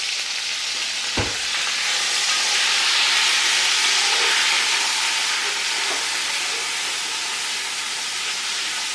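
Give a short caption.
Potatoes, sliced sausage and onions sizzling in oil in a cast iron skillet, stirred with a wooden spoon.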